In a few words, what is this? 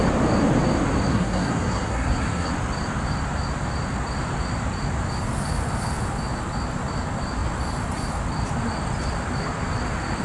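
cricket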